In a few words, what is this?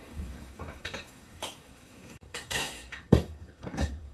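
pot lid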